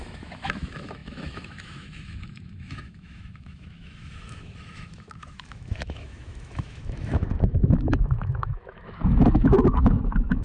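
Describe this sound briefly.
Water sloshing and splashing close to the microphone as a largemouth bass is lowered into the lake and released.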